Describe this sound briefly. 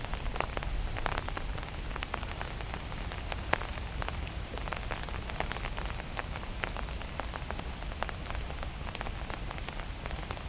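Light rain falling: many small, irregular drop ticks over a steady hiss, with a low rumble underneath.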